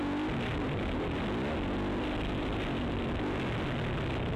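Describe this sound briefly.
Motocross bike engine heard from the bike itself, loud, its revs rising and falling over and over as it is ridden hard around the track.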